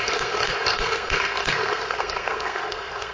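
Applause from a small audience, with one person's sharp claps standing out about three a second; the clapping stops a little over one and a half seconds in and the rest of the applause fades out.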